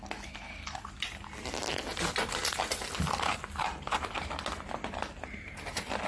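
Labradoodle eating dry kibble from a bowl: a quick run of crunches and chewing clicks, busiest about two to four seconds in.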